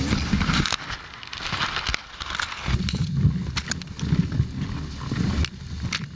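Dry reeds and brush crackling and scraping against the helmet camera in irregular bursts, over an uneven low rumble.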